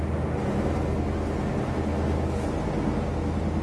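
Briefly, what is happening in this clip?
Excursion boat's engine running steadily under way, heard from on board as an even low drone with some water and wind noise over it.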